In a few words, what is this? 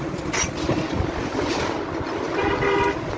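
horn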